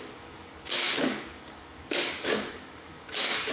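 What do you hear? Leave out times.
Old manual typewriter typed on slowly, one key at a time.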